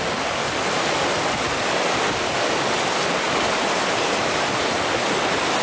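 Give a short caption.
River rapids rushing over rocks: a steady, loud wash of whitewater.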